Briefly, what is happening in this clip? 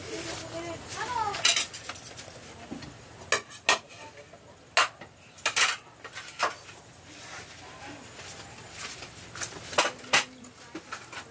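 Dishes and kitchenware clinking and knocking in scattered sharp strikes.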